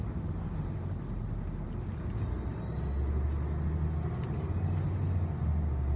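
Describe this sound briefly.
New Flyer XDE40 diesel-electric hybrid bus heard from inside while under way: a steady low drivetrain rumble and road noise that swell and ease several times.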